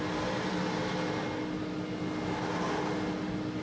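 Robot arm's joint motors and gearboxes whirring as the arm swings a knife through the air, swelling a little mid-move, over a steady low hum.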